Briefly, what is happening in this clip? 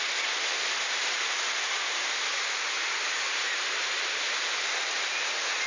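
Small waves breaking and washing over a pebble beach: a steady, even hiss of surf on shingle.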